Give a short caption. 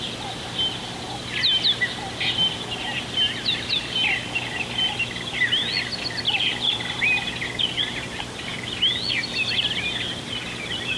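A dense chorus of birds chirping and calling, many short quick notes overlapping without a break.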